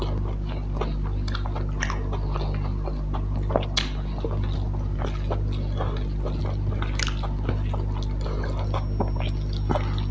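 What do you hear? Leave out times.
Close-up chewing and mouth sounds of a person eating soya chunk pulao and curry by hand: wet smacking and many small clicks, over a steady low hum.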